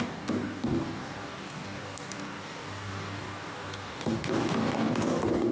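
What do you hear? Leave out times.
Small hammer tapping on wood in quick runs of light blows, four bursts with short pauses between them, as pieces of the dressing table are fixed.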